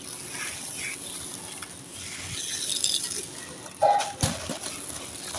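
Dry sand-cement pot being crumbled in the hands, with white gravel grinding and trickling through the fingers. A thump comes about four seconds in, just after a short animal call in the background.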